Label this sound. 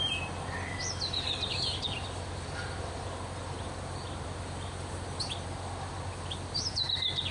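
bird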